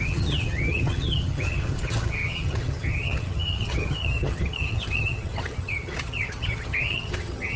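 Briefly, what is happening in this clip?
Many small birds chirping continuously in short, quick high notes.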